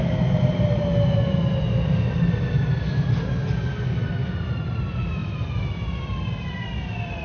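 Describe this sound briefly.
Tokyu 3000 series train's Hitachi IGBT VVVF inverter and traction motors whining inside the passenger car, several tones falling steadily in pitch as the train slows, over a low rumble of wheels on the rails.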